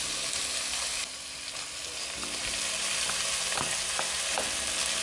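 Diced red onions and whole allspice frying in oil in a pot, a steady sizzle. Three light clicks come about three and a half seconds in.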